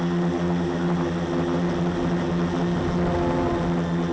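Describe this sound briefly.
The four brushless motors (MultiStar 2212 920kv) and 10x4.5 propellers of a 450-size quadcopter, heard from its onboard camera, running at a steady pitch.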